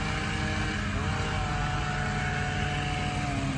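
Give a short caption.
Engines running at a tree-trimming job.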